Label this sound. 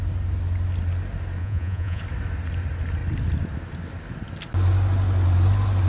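motor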